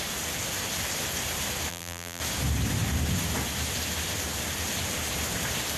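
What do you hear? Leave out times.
Steady rain, a constant even hiss.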